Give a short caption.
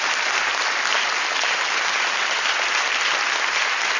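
Steady applause: many hands clapping in a dense, even patter throughout.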